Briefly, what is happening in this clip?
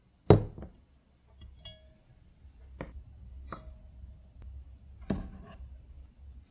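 A glass measuring jug handled on a table.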